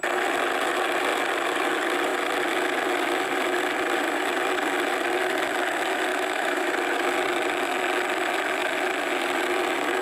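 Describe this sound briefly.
ESS-Air sound unit in an RC P-47 playing a simulated engine running sound through its exciter.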